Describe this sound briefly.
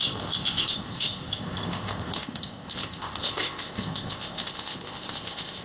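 Mustard seeds popping and spluttering in hot oil, a dense rapid crackle of small pops: the tempering stage, as the oil is hot enough for the seeds to burst.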